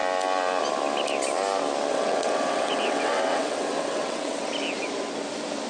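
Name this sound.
ambience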